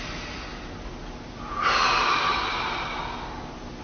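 A person taking a slow deep breath: a faint intake, then about two seconds in a long breathy exhale that gradually fades.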